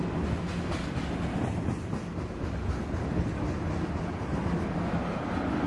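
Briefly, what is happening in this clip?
Freight train's tank cars and covered hopper cars rolling past, a steady rumble of steel wheels on the rails.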